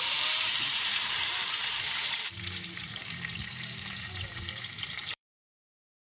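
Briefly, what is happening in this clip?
Tilapia pieces frying in hot oil in a metal pan, a steady loud sizzle.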